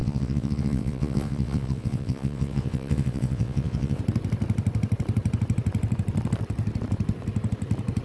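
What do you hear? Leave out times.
Motorcycle engine running at a steady cruise, close to the microphone, with a fast, even pulsing beat.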